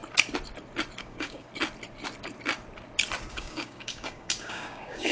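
Close-miked eating sounds: wet mouth clicks and smacks of chewing, then a longer noisy slurp of galbitang broth from a spoon near the end.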